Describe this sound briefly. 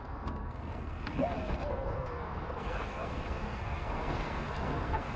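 Mountain bike rolling fast over a dirt singletrack trail, with steady wind rushing on a helmet-mounted camera's microphone and scattered knocks and rattles from bumps in the trail.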